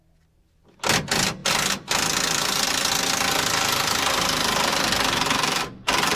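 A DeWalt impact wrench hammering at a bolt to break it loose. First come three short blips, then a long steady run of rapid impacts, a brief stop about five and a half seconds in, and another burst near the end.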